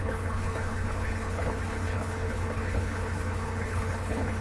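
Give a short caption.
Low, steady electrical mains hum, with a few faint soft knocks as sticky dough drops into a glass bowl.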